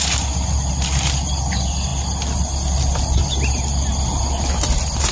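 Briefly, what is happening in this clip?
A few light knocks and rustles of bamboo slats being handled and set down in shallow water, over a steady high insect drone and a low rumble.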